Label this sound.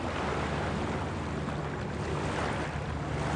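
wind and boat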